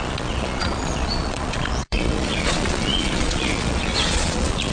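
Outdoor ambience: scattered short bird chirps over a low steady rumble, with light clicks and rustles of footsteps through brush. The sound cuts out for an instant about two seconds in.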